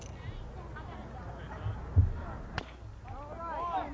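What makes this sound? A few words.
baseball game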